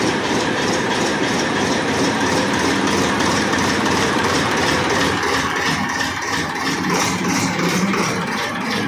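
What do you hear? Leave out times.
Massey Ferguson 241 DI tractor's diesel engine running close by as the tractor is driven off, a steady, loud, fast-pulsing chug.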